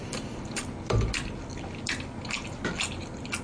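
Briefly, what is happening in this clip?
Close-up eating sounds of chewing stir-fried instant noodles.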